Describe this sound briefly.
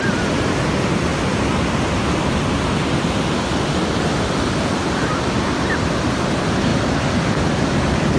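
Ocean surf breaking and washing up a sandy beach: a steady, unbroken rush of waves.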